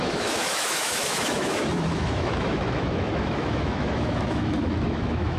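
Military jet fighter making a low pass: a loud rush of jet noise, hissing and brightest for the first couple of seconds, then settling into a deep, steady rumble as it goes by.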